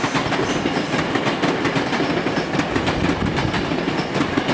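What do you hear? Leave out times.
Tokyo Metro 10000 series electric train passing close by, its wheels clattering rhythmically over the rail joints.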